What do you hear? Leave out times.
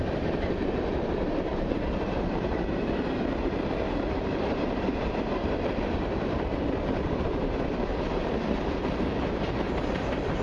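Freight cars of a long mixed freight train, boxcars and tank cars, rolling past close by: a steady rumble and clatter of steel wheels on the rails.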